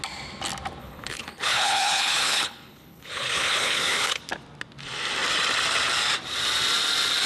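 Cordless power tool running in about five short bursts of a second or so each, spinning the idler and tensioner bolts out of a Subaru EJ20 timing-belt front. Light clicks of tool and socket handling come before the first burst, about one and a half seconds in.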